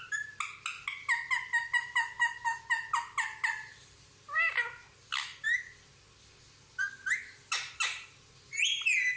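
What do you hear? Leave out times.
Indian ringneck parrot calling.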